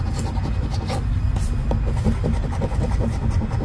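A metal coin scratching the coating off a scratch-off lottery ticket in quick, irregular strokes.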